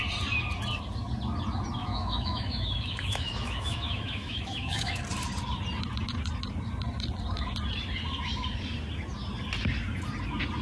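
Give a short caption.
Several small birds chirping and twittering, with many short calls and trills overlapping, over a steady low background rumble.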